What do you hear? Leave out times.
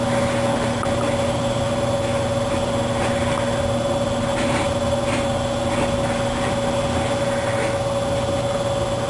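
A steady machine hum with a constant whine on top, like a fan or small appliance running in a small room, with two faint clicks.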